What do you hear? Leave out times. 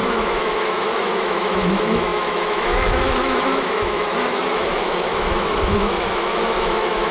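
Honeybees buzzing at a hive entrance: a steady, many-winged drone.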